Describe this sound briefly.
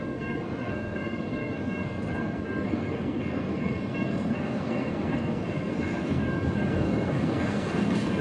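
Freight cars of a manifest train (tank cars and covered hoppers) rolling steadily past, wheels clacking over the rail joints with a constant rumble.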